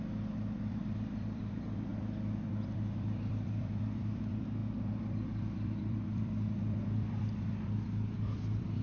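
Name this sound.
dog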